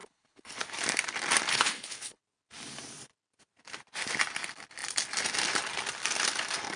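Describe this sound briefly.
Thin Bible pages rustling as they are flipped and handled, in about six bursts with short silences between them.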